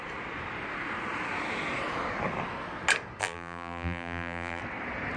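Road traffic passing on a busy street, a steady rush that builds slowly. Two sharp clicks come a little past the middle, a third of a second apart, with a low thump just after.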